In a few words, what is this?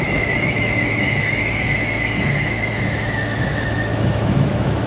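train brakes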